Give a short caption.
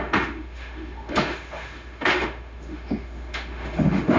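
Household objects being handled and set down on a low cabinet.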